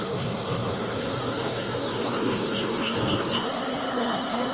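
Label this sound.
insects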